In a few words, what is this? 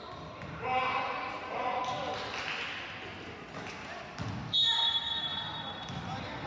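buzzer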